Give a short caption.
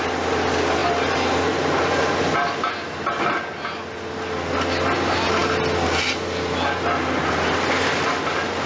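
Komatsu PC490 long-front demolition excavator working, its diesel engine and hydraulics giving a steady drone, with irregular crunching and clattering as the demolition tool breaks concrete and rubble falls.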